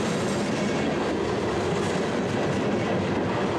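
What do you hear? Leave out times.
Freight cars of a long train rolling past close by: steel wheels rumbling and clattering on the rails. The sound is loud and steady throughout.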